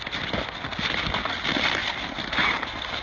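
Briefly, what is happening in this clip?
A horse's hooves thudding and crunching irregularly on snowy ground as it plays and rears, over a steady hiss.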